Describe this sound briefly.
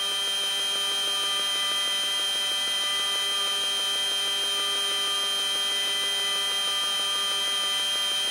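Steady electrical hum with several constant high tones on the shuttle's downlink audio, with no voice traffic while the air-to-ground link is lost during a TDRS satellite handover.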